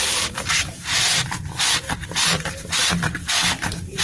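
Foam float being worked onto a 3/4-inch PVC pipe in short pushes, the foam rubbing and scraping along the plastic about twice a second. The pipe is a tight fit in the float's hole.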